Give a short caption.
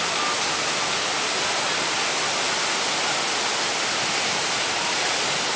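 Steady rush of water from an artificial standing-wave machine, a sheet of pumped water pouring up the ramp and breaking into a curling wave.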